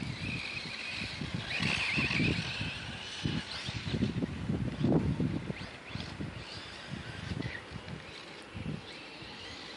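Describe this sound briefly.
Electric RC buggy's brushless motor whining, rising and falling with throttle as it drives around a dirt track. The whine fades in and out with distance. There are scattered low thumps.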